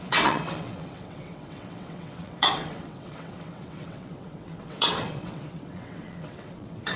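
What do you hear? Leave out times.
A metal spoon knocking and clinking against a dish.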